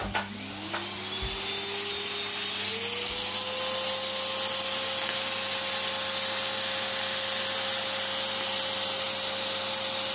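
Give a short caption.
Vacuum cleaner with a small brush nozzle run over model railway track. It is switched on with a rising whine as the motor spins up, runs steadily with a hissing rush of air.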